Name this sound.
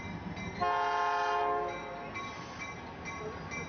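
train horn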